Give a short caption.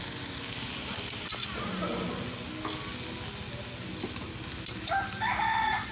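Pork sizzling steadily over hot coals on a charcoal kettle grill, with a few sharp clicks.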